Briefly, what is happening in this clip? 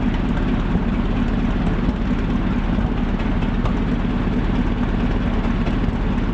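Plymouth gasoline locomotive's engine running steadily.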